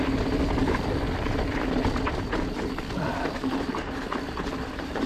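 Canyon Grand Canyon AL SL 9.0 hardtail mountain bike rolling over rocks and loose stones, rattling and clicking, with a steady low rumble of wind and trail noise.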